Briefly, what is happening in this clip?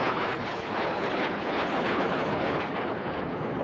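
Six F-16 Fighting Falcon jets flying a tight formation overhead, their engines making a loud, steady rushing rumble.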